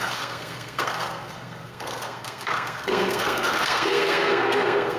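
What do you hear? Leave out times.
Masking tape being peeled off fresh paint: a few short ripping pulls.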